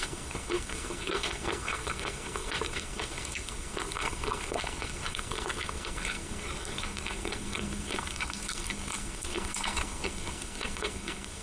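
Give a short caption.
Close-up chewing and mouth sounds of a person eating sukiyaki: soft wet clicks and crunches at an irregular pace.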